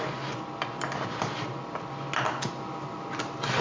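Metal lid of a can of contact cement being pried open with a flat tool: a handful of scattered light metallic clicks and scrapes, one of the louder ones near the end.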